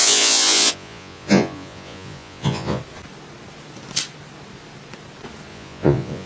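A loud burst of hissing spray lasting about a second, cut off sharply. It is followed by several light clicks and knocks, like objects being handled and set down.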